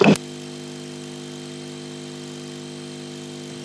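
One short, sharp sound about a quarter-second in, then a faint steady electrical hum from the microphone and sound system, several low tones held without change.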